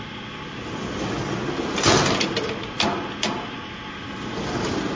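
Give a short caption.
Irregular metal clicks and knocks, with a few longer scraping swells, as a steel tension gauge is set down on a wide band-saw blade and slid along it.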